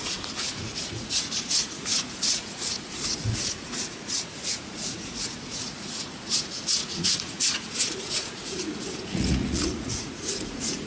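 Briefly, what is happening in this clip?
A stack of Bowman baseball cards being thumbed through one by one in the hands: a fast, faint run of light cardstock clicks and flicks.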